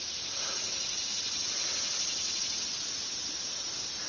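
Crickets chirping steadily in the grass: a high-pitched, rapidly pulsing trill.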